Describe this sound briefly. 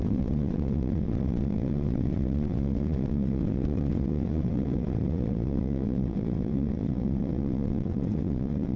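An airliner's engines heard from inside the passenger cabin during the takeoff roll: a steady, loud low rumble with a faint steady hum on top, holding level throughout.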